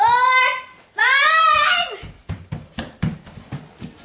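Two high-pitched wordless calls from a young child in the first two seconds, then a quick patter of bare feet running across a hardwood floor.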